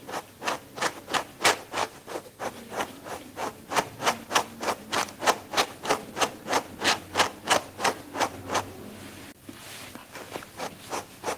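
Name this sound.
grooming brush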